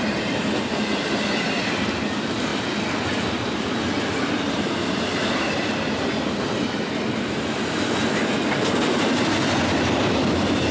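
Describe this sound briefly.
A Norfolk Southern intermodal train led by GE C44-9W (Dash 9) locomotives sounds its multi-tone horn: a short blast.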